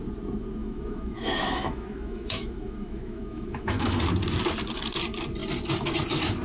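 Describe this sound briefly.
Kitchen utensils knocking and scraping against bowls as a salad is put together.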